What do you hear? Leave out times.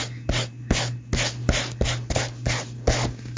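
Pencil-top rubber eraser rubbing back and forth on sketchbook paper, erasing pencil lines.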